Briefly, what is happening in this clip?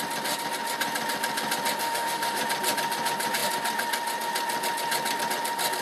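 Brother computerised sewing machine stitching a decorative pattern through calico: a steady motor whine with rapid needle ticking.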